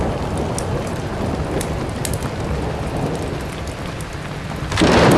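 Steady rain falling, with scattered small drips. About four and a half seconds in, thunder breaks in suddenly and the storm keeps on loud.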